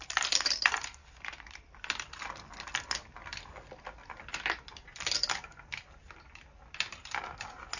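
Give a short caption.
Glass marbles running through a wooden marble machine: rolling down wire tracks and wooden chutes, dropping and clicking against each other and the wood in an irregular stream of clicks and rattles.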